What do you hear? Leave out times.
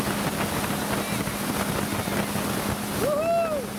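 Motorboat engine running steadily under way, with water rushing along the hull and wind buffeting the microphone.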